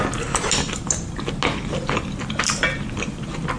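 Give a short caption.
A person chewing a mouthful of spicy Korean rice cakes (tteokbokki) close to the microphone: irregular soft clicks and smacks of the mouth.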